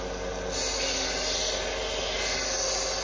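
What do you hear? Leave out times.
Scheppach band saw running and cutting a round wooden dowel: a rasping hiss of the blade through the wood over the saw's steady hum.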